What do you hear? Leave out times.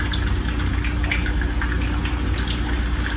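Ground-beef meatballs sizzling in hot oil in a frying pan, a steady hiss full of small crackles, with a steady low hum underneath.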